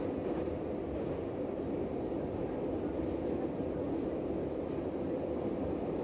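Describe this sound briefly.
Interior running noise of an 81-553.3 "Kazan" metro train travelling through a tunnel between stations: a loud, even rumble with a steady hum that holds throughout, heard inside the car by the doors.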